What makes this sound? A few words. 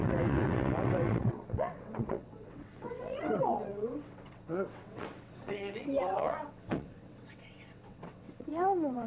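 cat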